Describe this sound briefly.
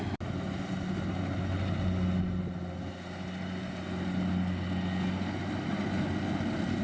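Kubota combine harvester's diesel engine running steadily under load, its low hum swelling and fading in a slow throb.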